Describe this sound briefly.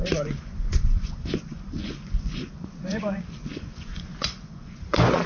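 Footsteps on snow-covered pond ice.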